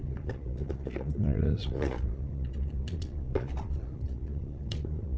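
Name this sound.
electric screwdriver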